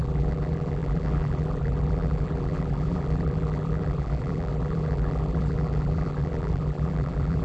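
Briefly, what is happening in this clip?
Airbus A320 cabin noise in flight: a steady low rumble of engines and airflow, with a steady humming tone over it.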